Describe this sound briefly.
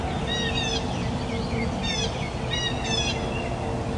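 Songbirds chirping with many short, quick notes throughout, over a steady low hum.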